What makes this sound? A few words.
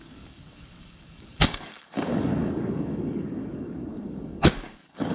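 shotgun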